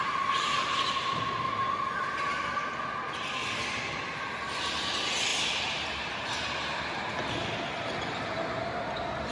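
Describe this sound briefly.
Go-karts lapping an indoor track, their motors making a steady high-pitched whine that drifts in pitch.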